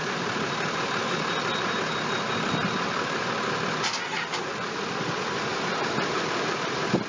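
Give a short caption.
Inboard six-cylinder turbo-diesel marine engines running steadily, recorded up close in the engine bay as a dense, even mechanical din.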